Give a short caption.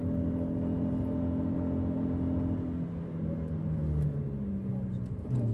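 Motor vehicle engine running while driving along.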